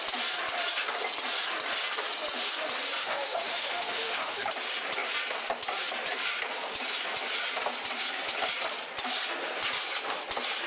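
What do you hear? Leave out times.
Popcorn packing-line machinery with a multihead weigher running.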